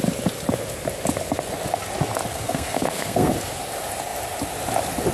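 Heavy downpour: many close raindrops striking in a dense, irregular stream over the steady noise of the rain.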